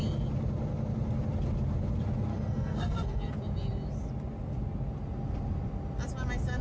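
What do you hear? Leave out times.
Cab noise of a Kenworth T680 semi truck cruising at highway speed: a steady low engine drone with a constant hum and road noise.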